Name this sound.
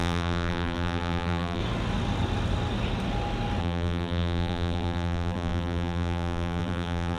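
engine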